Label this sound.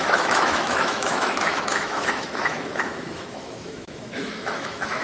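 applause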